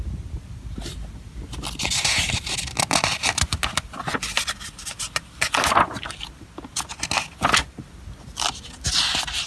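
Paper pages of an old desk diary being turned and flicked through: rustling and crackling paper with many small clicks, and two sharp snaps about five and a half and seven and a half seconds in.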